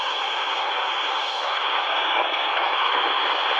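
Steady shortwave static hiss from a C.Crane CC Skywave 2 portable radio's speaker, tuned to 13845 kHz, with only a faint signal under the noise.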